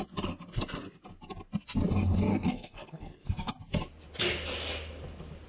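Work handling noise: irregular light knocks, scrapes and rustles from someone moving and handling a garage door panel. A steady low hum with a hiss comes in about halfway through.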